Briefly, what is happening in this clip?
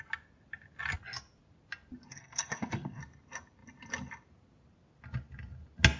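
Scattered clicks, taps and light scrapes of small parts being handled and fitted as a bent steel rod is set through the toy's metal body and a wheel is worked onto its axle.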